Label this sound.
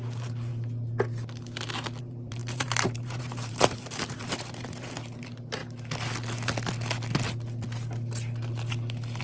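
bubble mailer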